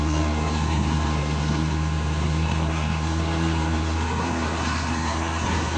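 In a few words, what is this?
truck engine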